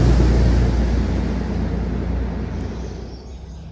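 A vehicle crossing the bridge overhead: a low rumble and road noise that fade away steadily over about three seconds.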